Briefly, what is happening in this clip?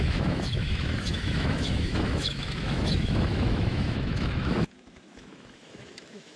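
Downhill mountain bike riding fast down a rough dirt trail, heard through a GoPro with steady wind rumble on the microphone, tyre noise and frequent knocks and rattles from the bike over bumps.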